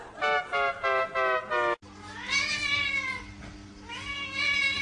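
A cat meowing four times in quick short calls, then, after a cut, a cat yowling in two long cries that rise and fall, over a steady low hum.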